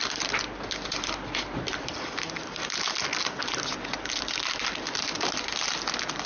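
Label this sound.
plastic bag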